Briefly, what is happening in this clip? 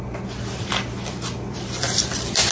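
Kitchen handling sounds: a plastic bag crinkling and rustling in a few short spells, with several light knocks and clicks of things set down on the counter, over a steady low hum.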